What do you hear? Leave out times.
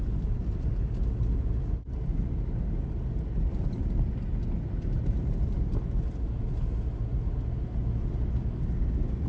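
Ambassador car driving along a rough forest road, heard from inside the cabin: a steady low rumble of engine and road noise.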